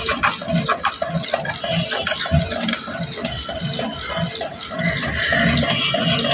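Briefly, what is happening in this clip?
Canon Pixma G3420 inkjet printer printing a 4×6 photo on glossy photo paper: the print head running back and forth with a steady hum and rhythmic ticking.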